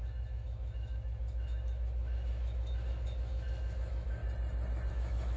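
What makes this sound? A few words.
train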